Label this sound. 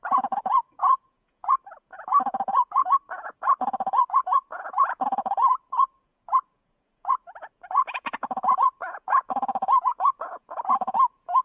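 waterhen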